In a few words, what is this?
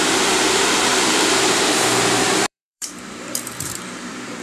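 eating by hand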